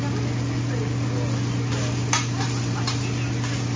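Hibachi chef's metal spatulas clinking and scraping on the flat-top griddle, with a few sharp clacks in the second half, over a steady low hum.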